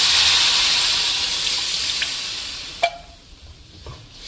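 Tamarind water hitting hot oil and fried masala in a non-stick pan, sizzling loudly and dying away over about three seconds. There is a single sharp knock about three seconds in.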